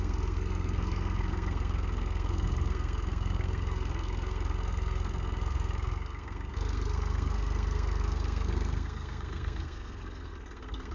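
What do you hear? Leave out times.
Diesel engines of Massey Ferguson tractors running with a steady low rumble.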